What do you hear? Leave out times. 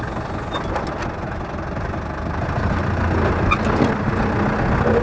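Tractor engine running under load while it pulls a mouldboard plough through the soil.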